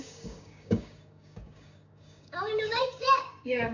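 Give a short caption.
Fork mixing cake batter in a stainless steel mixing bowl, with scattered clicks and scrapes of metal on metal.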